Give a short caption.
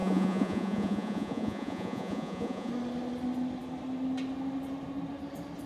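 British Rail Class 313 electric multiple unit pulling away, its motors whining with a pitch that rises slowly as it gathers speed, the sound fading as it draws off.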